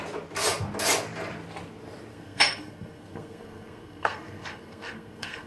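Kitchen knife slicing sucuk on a plastic cutting board: scattered knocks and scrapes of the blade against the board, the sharpest click about two and a half seconds in.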